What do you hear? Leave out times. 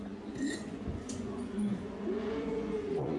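Spoons clinking lightly against ceramic bowls during a meal.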